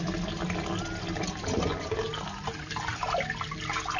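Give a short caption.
Tap water running steadily into a perforated stainless-steel strainer of boiled ramyeon noodles, splashing as the noodles are rinsed to wash off the oil.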